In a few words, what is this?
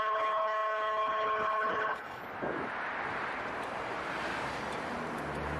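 horn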